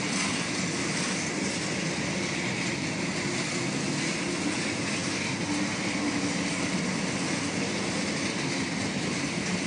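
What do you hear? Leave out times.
Freight train of open-top coal hopper cars rolling steadily past at close range, a continuous rumble of steel wheels on rail.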